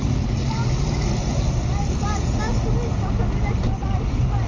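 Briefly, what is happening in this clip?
Several vintage car engines idling with a steady low rumble, under scattered distant chatter of voices.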